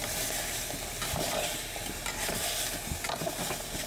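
Venison sausage and onions sizzling in an aluminium pot, with metal tongs stirring and clicking against the pot's side several times.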